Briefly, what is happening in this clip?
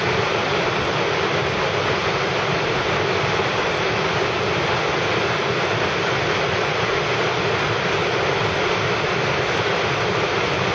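Car driving at highway speed: steady tyre and wind noise, an even rushing rumble that does not change.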